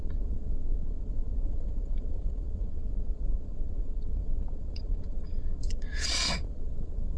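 Steady low hum inside a car, with a few faint ticks and one short breath about six and a half seconds in.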